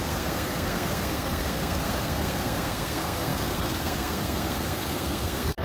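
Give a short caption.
A wadi in spate after heavy rain: muddy floodwater pours over a concrete weir and rushes through foaming rapids with a loud, steady rush.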